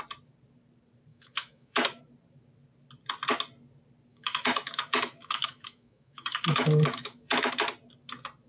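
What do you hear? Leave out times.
Computer keyboard typing in quick bursts of keystrokes with short pauses between them, as code is entered. A few short hums of a voice fall between the bursts.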